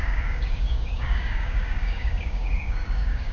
9:00 dog, frog, crows and other birds